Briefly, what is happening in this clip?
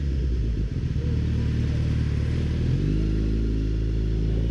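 Suzuki Hayabusa's inline-four engine heard from the rider's seat while riding in traffic.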